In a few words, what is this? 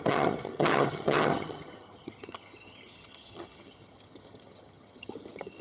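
rubber mallet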